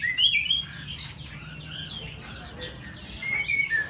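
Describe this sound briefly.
Many caged songbirds chirping and calling at once.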